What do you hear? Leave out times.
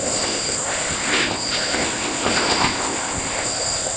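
Insects calling: one holds a steady high-pitched drone.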